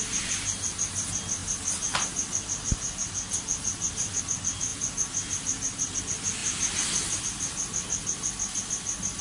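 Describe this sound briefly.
A cricket chirping steadily in an even, rapid pulse.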